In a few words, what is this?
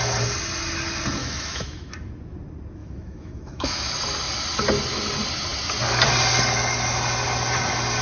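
vacuum screwdriver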